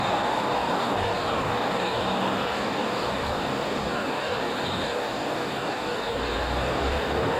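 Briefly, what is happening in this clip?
Insects trilling steadily in the background.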